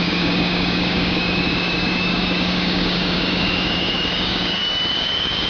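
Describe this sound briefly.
Garrett GTP70 gas turbine accelerating after light-off, extremely loud: a dense rushing noise with a high whine that climbs slowly and steadily in pitch as it spools up toward full speed.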